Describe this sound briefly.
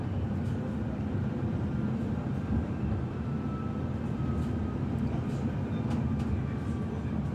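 Inside an Alstom Citadis Dualis tram-train running at speed: a steady rumble of wheels on rail, with a faint whine that slowly falls in pitch.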